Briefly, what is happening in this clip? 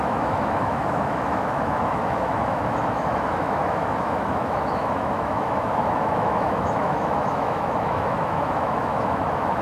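Airbus A340-300 jet engines at takeoff thrust.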